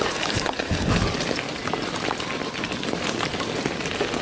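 Bicycle being ridden along a wet village road: a steady hiss of the tyres, with scattered sharp clicks and knocks, three of them louder than the rest.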